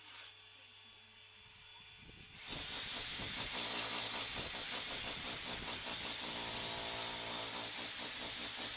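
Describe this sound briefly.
Electric power drill boring into concrete packed in a brick wall's cavity.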